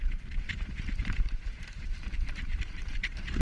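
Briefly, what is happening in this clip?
Road bike rattling over cobblestones: the tyres and frame clatter in a fast, unbroken run of knocks over a steady low rumble.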